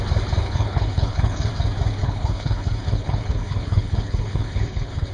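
Working narrowboat's diesel engine chugging with a steady low beat, slowly fading as the boat draws away.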